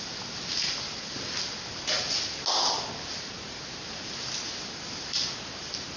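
Footsteps walking away, a few short scuffs spaced under a second apart, with one louder knock about halfway through.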